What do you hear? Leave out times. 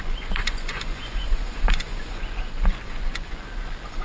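Mountain bike being ridden over rough trail: irregular knocks and rattles from the bike over bumps, with wind rumbling on the microphone.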